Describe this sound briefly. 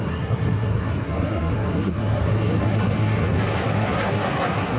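Deutsche Bahn Class 362 diesel shunting locomotive running light, its diesel engine giving a steady low drone that grows louder as it approaches.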